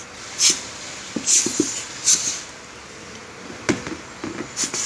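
A dog sniffing and snuffling at a rubber dumbbell toy: a few short sniffs roughly a second apart, with light taps and a sharp click near the end.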